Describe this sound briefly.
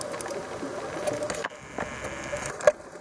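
Underwater sound picked up by a small camera in its housing.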